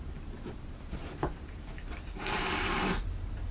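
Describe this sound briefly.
Kitten paws and claws scrabbling on a fabric pop-up cat tunnel.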